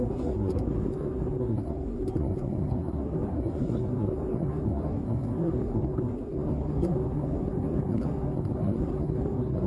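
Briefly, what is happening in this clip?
Wind buffeting the microphone of a bicycle-mounted camera, together with bicycle tyres rolling on asphalt: a loud, steady rushing noise with a constant low hum underneath.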